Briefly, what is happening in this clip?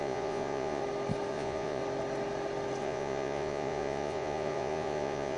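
Steady machine hum with one constant tone running through it, like a room fan or similar appliance, with two faint clicks.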